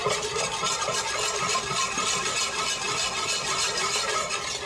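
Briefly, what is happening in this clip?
Wire whisk beating a thin flour-and-water batter in a stainless steel mixing bowl: a fast run of light scraping ticks of the wires against the metal.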